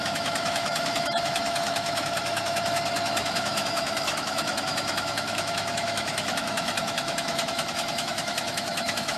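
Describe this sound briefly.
Rigitrac SKH95 tractor running under working load while its boom-mounted Mense RP 8L clearing shear cuts into brush: a steady engine drone with a constant whine, and a few sharp cracks as branches are cut.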